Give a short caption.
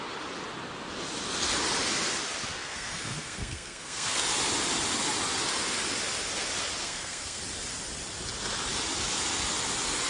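Heavy surf on a rough sea.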